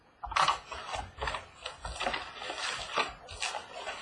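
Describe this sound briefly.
A cardboard trading-card box being opened and its foil packs handled: crackly rustling and crinkling with many sharp taps and clicks.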